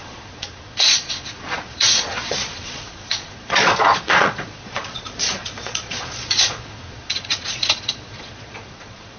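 Small metal parts and a hex driver clicking and clinking against each other as an RC monster truck's suspension parts are fitted by hand: irregular sharp clicks, a few louder ones, stopping about eight seconds in.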